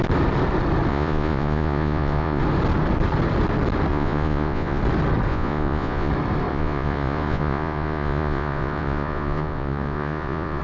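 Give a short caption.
2010 Triumph Bonneville T100's parallel-twin engine running under way with heavy wind and road noise.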